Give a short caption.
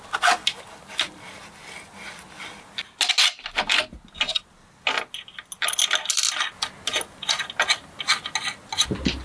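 Irregular clinks, clicks and knocks of small hard parts and tools being handled during assembly work.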